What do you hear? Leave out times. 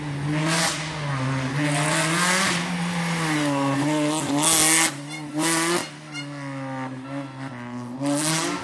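Rally car engine revving hard, its pitch repeatedly climbing and dropping back through gear changes and lifts, with short bursts of tyre and skid noise.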